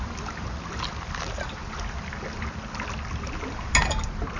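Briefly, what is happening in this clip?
Flowing river water and a low rumble of wind on the microphone.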